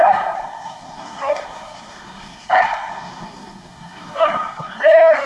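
Rabbit hounds baying while running a swamp rabbit's scent trail: a string of about six drawn-out bawls, a second or more apart at first and coming closer together, overlapping, near the end.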